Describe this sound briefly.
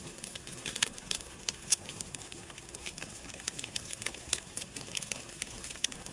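Wood fire burning in a fireplace: a steady low rush of flame with frequent irregular crackles and pops from the burning split logs, a few of them louder, sharper snaps.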